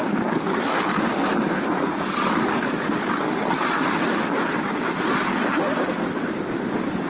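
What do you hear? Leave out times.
Skis sliding and scraping over packed, groomed snow while wind buffets the camera microphone.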